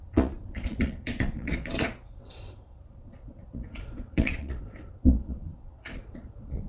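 Scattered sharp clicks and small knocks of a hand turning and working the head of a chrome kitchen tap, fitted with a new ceramic cartridge and topped with a blue indicator cap, with a quieter gap a little past the middle.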